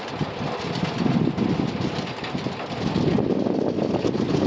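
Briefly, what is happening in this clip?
Rumbling wind and running noise of an open river cable car in motion, with uneven low surges throughout.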